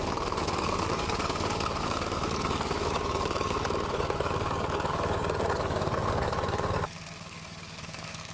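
Small engine of a two-wheel walk-behind mower running steadily under load while mowing grass. About seven seconds in, the loud running drops away suddenly, leaving the engine fainter.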